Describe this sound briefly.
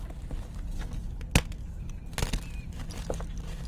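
Blocks of gym chalk squeezed and crushed by hand in a bed of chalk powder: a run of irregular dry crunches and snaps as the blocks crack and crumble between the fingers.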